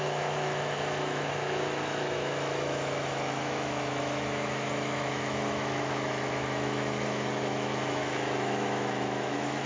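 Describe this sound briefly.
Gas engine of a late-1970s Chevrolet 4x4 pickup pulling a weight sled at full throttle.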